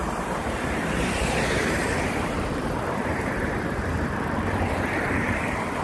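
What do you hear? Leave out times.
Wind rumble and road noise from a bicycle being ridden along a city street, with traffic passing.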